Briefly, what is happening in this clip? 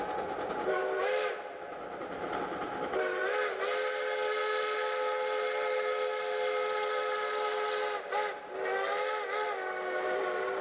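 Steam locomotive whistle sounding a several-note chord in a series of long blasts.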